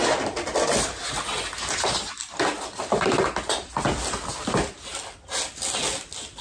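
Reed diffuser's packaging being opened by hand: irregular rustling, scraping and small knocks of the box and wrapping being handled.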